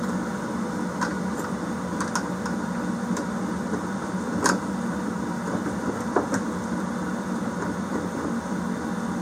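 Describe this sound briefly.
Scattered clicks and knocks of parts being handled and fitted during heater assembly, over a steady low hum.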